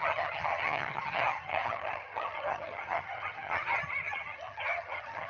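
A large pack of hunting dogs barking and yelping all at once, a dense unbroken chorus of many overlapping short calls. The dogs are held on leashes and excited before a wild boar hunt.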